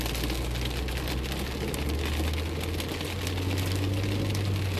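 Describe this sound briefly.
Heavy rain drumming on a car's windshield and roof, heard from inside the cabin as a steady dense patter of many fine hits.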